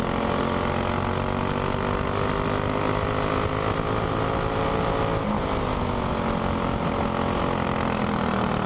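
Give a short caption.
Racing kart's four-stroke gas engine at full throttle, its pitch climbing slowly along a straight.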